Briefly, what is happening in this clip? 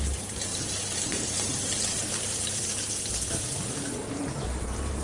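Slices of pork belly sizzling in hot fat in a frying pan as they are turned over with tongs, a steady sizzle throughout.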